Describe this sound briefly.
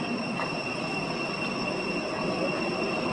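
A steady, high-pitched insect drone holding one unchanging tone with an overtone above it. A few faint clicks sound over it.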